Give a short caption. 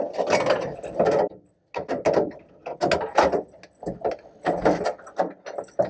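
Irregular clicks, knocks and rustling inside a stripped race car's bare metal cabin as the driver moves in the seat and handles harness and gear.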